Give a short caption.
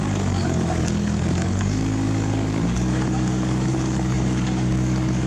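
Kobelco SK50 mini excavator's diesel engine running under hydraulic load as the bucket digs into broken asphalt and soil.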